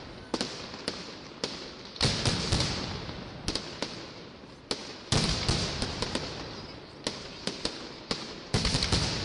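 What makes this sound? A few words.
fireworks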